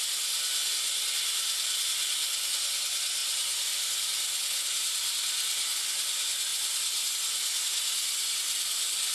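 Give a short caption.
Excavator-mounted hydraulic tunnel saw's large diamond blade spinning freely, not yet in the cut: a steady hissing whir with a few steady tones through it.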